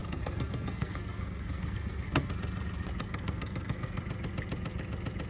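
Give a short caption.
Yamaha four-stroke 40 hp outboard motor idling steadily just after starting on the first try, running smoothly.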